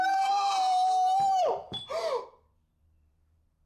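A person screaming: one long high scream held for nearly two seconds, then a short wavering cry about two seconds in, after which only a faint low hum is left.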